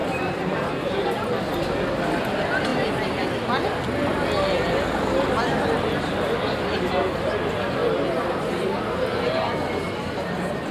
Sevilla, Provinz Sevilla, Spanien - Sevilla - Calle San Luis - people standing in a line
In the narrow street Calle San Luis during the white night. People standing and talking in a line to access the church. The sounds of voices and traffic passing by.
international city sounds - topographic field recordings and social ambiences
Sevilla, Spain, October 2016